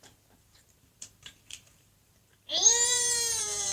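A girl's long, high-pitched 'mmm' hum while tasting candy, starting nearly three seconds in and slowly falling in pitch. Before it, only a few faint clicks.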